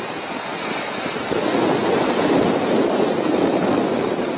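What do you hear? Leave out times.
Ocean surf breaking and washing up a sandy beach, swelling and fading in waves.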